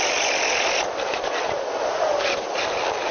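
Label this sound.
RC car motor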